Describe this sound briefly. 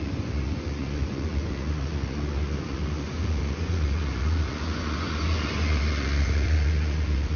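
Passenger train carriages rolling past a station platform: a steady low rumble of wheels and running gear.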